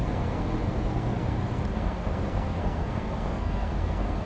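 Steady hum and whoosh of a running fan or blower motor, with a low electrical hum beneath it.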